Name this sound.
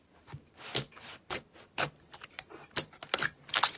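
slime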